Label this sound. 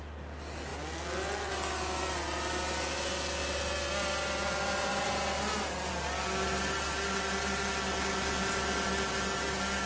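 drone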